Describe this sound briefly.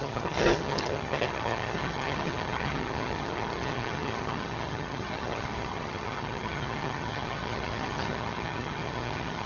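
Passenger express train running at speed, heard from beside its coaches: a steady rumble of wheels on the track with scattered clicks.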